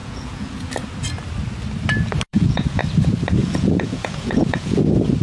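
Knife chopping garlic on a wooden chopping board: scattered knocks at first, then, after a brief break about two and a half seconds in, quick regular knocks at about four a second as the garlic is minced.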